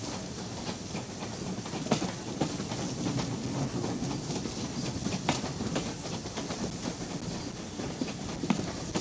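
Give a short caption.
Steam-hauled passenger train running, heard from a carriage window: the wheels click and clatter over the rail joints under a steady rushing noise.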